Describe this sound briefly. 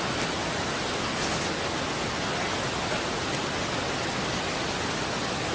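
Steady rushing hiss of water.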